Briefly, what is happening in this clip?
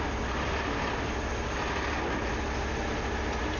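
Heavy rotator tow truck's diesel engine running steadily under hydraulic load while its boom lifts a telehandler upright on cables.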